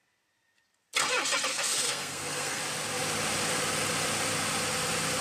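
Small GM four-cylinder car engine being started: about a second in the starter cranks briefly, the engine catches, and it settles into a steady idle. As the running engine pulls vacuum, a vacuum-diaphragm switch cuts power to the added starter relay so the starter drops out.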